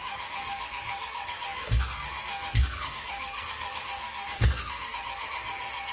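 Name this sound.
car starter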